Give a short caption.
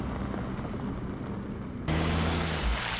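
Mercedes E-Class All-Terrain estate driving on a wet gravel dirt track: a low engine hum under the rumble and crunch of tyres on gravel.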